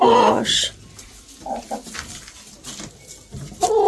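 Hen calling loudly in long, drawn-out squawks, then a couple of seconds of soft clucks before the loud calling starts again near the end. It is the fussing of a hen in the nest box, which the keeper takes for a hen wanting to lay an egg.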